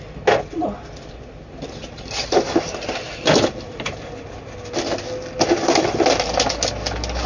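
Scattered knocks and clinks of household items being handled and put away at a camper's small kitchen counter, a few sharp strikes with quieter handling between, and a cluster of clatter about five and a half seconds in.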